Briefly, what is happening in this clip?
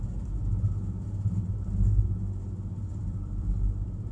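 Steady low rumble of a Soviet-built hydrofoil's diesel engines and hull running at speed, heard from inside the passenger cabin.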